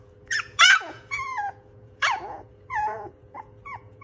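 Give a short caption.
Pomeranian puppy crying.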